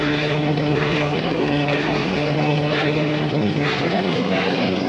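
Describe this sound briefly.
Engine of the 1929 Sky Car helicopter running steadily, its pitch stepping a few times.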